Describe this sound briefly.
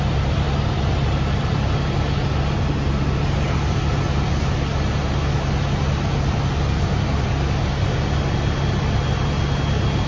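Steady, unchanging low rumble and noise of a moving vehicle as heard from inside, with a few faint steady whining tones over it.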